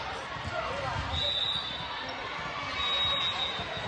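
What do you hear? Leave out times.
Indoor volleyball hall: a background of players' and spectators' voices, balls thudding, and many short high squeaks of athletic shoes on the hardwood court.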